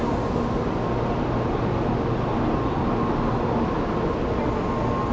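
Steady rumble and hum of a Shinkansen bullet train at a station platform, with faint steady tones running through it.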